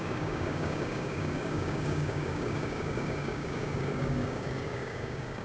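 Yamaha MT-07's 689 cc parallel-twin engine running steadily while riding, with wind and road noise; a faint high whine slowly drops in pitch.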